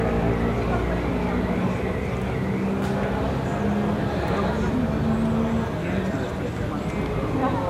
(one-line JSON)
{"title": "Klecany, Česká republika - Klecany Veteran Rallye", "date": "2007-06-08 08:59:00", "description": "Tens of shiny old cars with two-stroke engine trying to climb a hill. Shortened recording of several of them.\njiri lindovsky", "latitude": "50.18", "longitude": "14.41", "altitude": "256", "timezone": "Europe/Prague"}